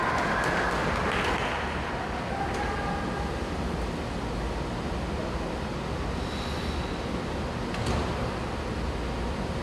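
Applause and scattered cheers dying away about one and a half seconds in, then the steady low rumble and hiss of an ice rink's room noise, with one faint click near the end.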